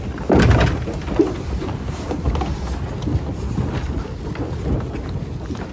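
Icelandic sheep eating hay at a feed trough: a steady, dense rustling and crunching of hay being pulled and chewed. About half a second in comes one loud thump, followed shortly by a smaller knock.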